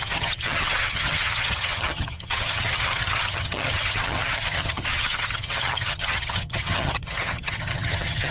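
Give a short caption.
Aluminium foil crinkling and crumpling continuously as hands fold it and crimp it into a packet, with many small sharp crackles.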